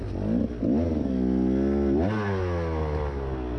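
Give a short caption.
Dirt bike engine ridden along a rough wooded trail, revving up and backing off again and again, with clattering from the machine over the ground.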